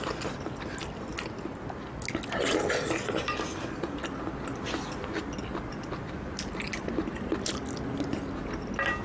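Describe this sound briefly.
Close-miked eating of abalone curry with noodles over rice: a wooden spoon scraping and clicking against the bowls, with wet chewing and mouth sounds.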